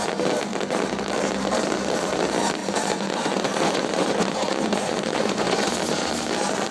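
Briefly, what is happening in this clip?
Fireworks finale barrage: a continuous dense crackle of many shells and crackling stars bursting at once, with low booms underneath now and then.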